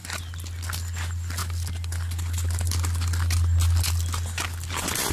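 A horse walking close by, its hooves stepping irregularly, over a steady low hum. A sharp, louder noise comes about four and a half seconds in.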